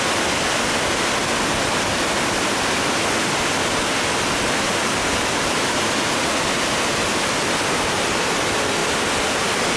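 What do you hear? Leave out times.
Rain-swollen creek rushing fast and turbulent below a dam: a loud, steady, even rush of whitewater.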